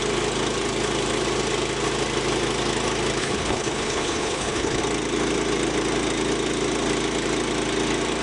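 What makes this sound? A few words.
sawmill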